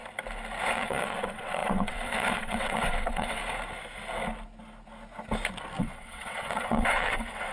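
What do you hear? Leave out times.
Light knocks and clicks against a canoe's hull at the water's edge.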